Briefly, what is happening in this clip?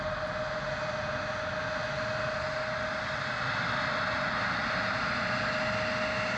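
The GE CF34 turbofan engines of an Embraer 170 airliner running.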